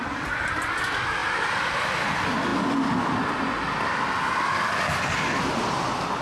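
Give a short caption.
A car passing on the road outside.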